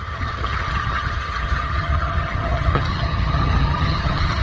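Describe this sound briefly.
Maricat 4.3 small sailing catamaran underway, its hulls rushing through the water while wind buffets the microphone.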